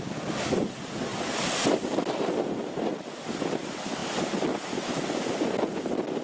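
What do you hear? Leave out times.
Heavy sea surf crashing and surging against rocks, a continuous rush of breaking water that swells and eases with each wave. Wind buffets the microphone throughout.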